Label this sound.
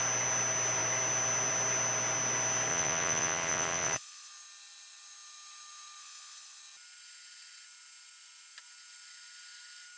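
lathe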